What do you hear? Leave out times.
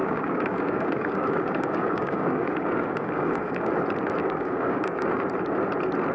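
Steady rushing noise of a bicycle ride on wet roads in the rain: tyre hiss and wind.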